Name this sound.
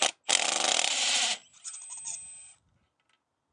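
impact wrench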